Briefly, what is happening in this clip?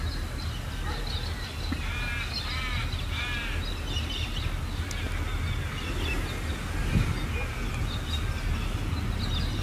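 Birds calling in quiet bushland.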